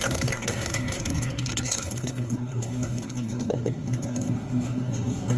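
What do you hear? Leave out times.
Steady low machine hum at a self-serve soda fountain, with stretches of hissing as soda pours from the dispenser nozzle into a paper cup and fizzes up into foam.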